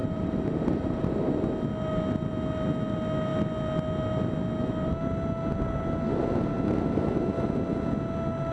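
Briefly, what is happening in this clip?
Wind rushing over the onboard microphone of a radio-controlled model airplane in flight.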